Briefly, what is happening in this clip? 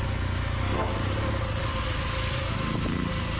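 Adventure motorcycle engine running at low trail speed.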